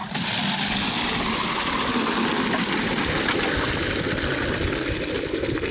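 Digester effluent pouring from a PVC outlet pipe into a plastic bucket. It starts suddenly about half a second in and runs steadily. The outflow is slurry displaced by the feed going into the digester.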